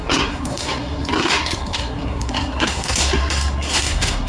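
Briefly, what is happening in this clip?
A hard butterscotch candy being crunched and chewed up between the teeth: irregular sharp cracks and crunches.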